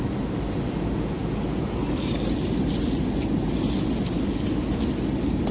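Airliner cabin noise in flight: a steady low rumble from the engines and the air rushing past the fuselage.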